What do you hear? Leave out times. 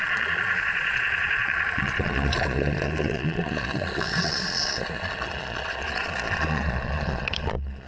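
Underwater sound of scuba divers breathing through their regulators.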